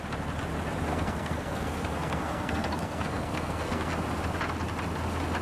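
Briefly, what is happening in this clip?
Locomotive fitted with a snowplow blade ploughing through a deep snowbank: a steady low drone from the train under a continuous rushing hiss of snow being thrown up and spraying over the microphone.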